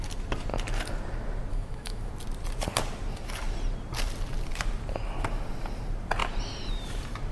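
Plastic shrink wrap crinkling and snapping as it is stripped off a cardboard CD digipak, in a string of short sharp crackles and rustles; near the end the card digipak is opened.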